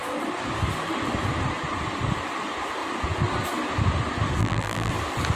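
Steady fan-like whir, with a pencil writing on a workbook page and faint low bumps of the book and hand.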